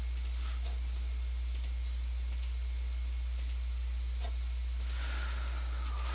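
Computer mouse button clicking, six or seven single clicks about a second apart, over a steady low electrical hum.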